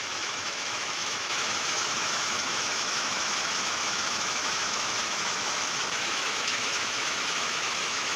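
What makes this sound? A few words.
rain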